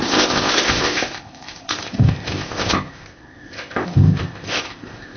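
Rustling and scraping inside a cardboard box, then four or five dull knocks as metal food cans are lifted out and set down.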